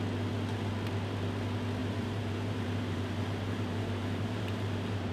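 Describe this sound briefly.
Steady low hum of a ventilation system, running evenly with no change.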